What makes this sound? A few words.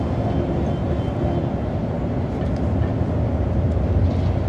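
ambient noise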